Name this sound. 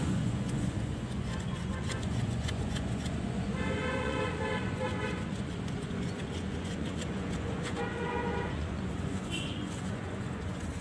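road traffic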